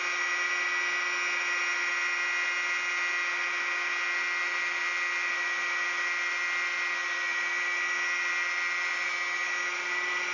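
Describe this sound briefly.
Black & Decker 820 W angle grinder with an abrasive cut-off disc, cutting through thick steel rebar.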